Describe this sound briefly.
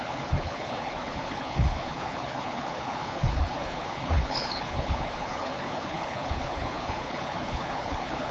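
Steady faint hiss with about six soft, short low thumps scattered through it, from typing into a form and clicking a mouse at a desk.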